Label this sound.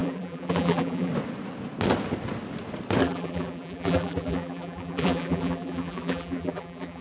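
fireworks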